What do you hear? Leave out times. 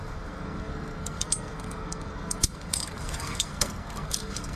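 Crane engine running steadily under repeated light metallic clinks and jingles of metal hardware knocking together.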